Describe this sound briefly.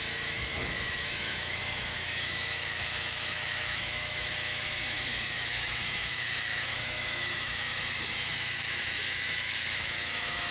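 Corded electric horse clippers running with a steady hum as the blades cut through a horse's coat.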